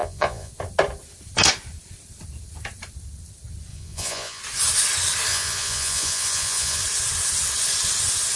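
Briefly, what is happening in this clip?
Thin beef steak sizzling in melted butter in a ceramic nonstick frying pan.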